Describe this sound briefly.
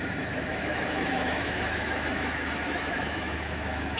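A Toyota HiAce van's engine running as the van drives slowly past at close range and moves off down a narrow street.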